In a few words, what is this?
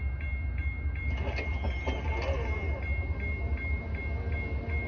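crossing bell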